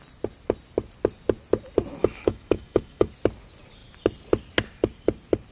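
Hammer blows on a Nedfoss full-tang bushcraft knife, driving its blade into a tree trunk. There are quick, even knocks about four a second, each with a short ring: about a dozen, a short pause, then about seven more.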